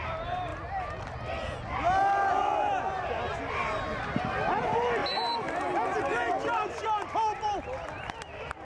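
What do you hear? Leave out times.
Football crowd and sideline voices, many people shouting and talking over one another at once.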